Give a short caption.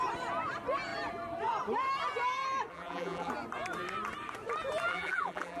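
Many voices of touchline spectators shouting and calling out at once, overlapping and rising and falling in pitch.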